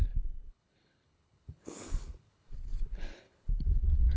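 Heavy, breathy gasps of an exhausted hiker toiling through deep snow, several in a row, each with a low rumble on the microphone.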